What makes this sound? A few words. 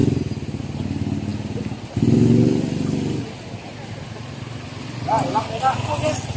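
motorcycle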